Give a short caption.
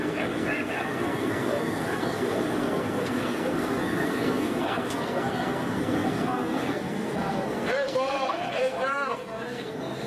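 Steady rushing noise of a high-pressure propane jet cooker burning under a large crawfish boil pot, with indistinct voices of people talking around it.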